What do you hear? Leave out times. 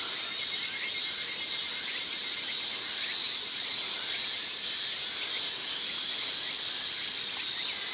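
A steady, high-pitched insect chorus, a continuous shrill hum that swells and fades a little.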